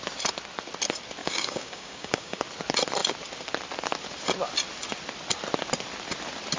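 Cold Steel shovel blade digging into dry chalk and limestone soil full of roots and flint: repeated sharp scrapes, chops and crunches of the steel blade on stone and earth.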